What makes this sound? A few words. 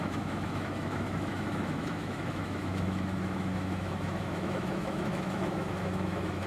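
combine harvester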